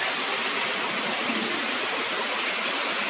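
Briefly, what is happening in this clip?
Steady rush of stream water.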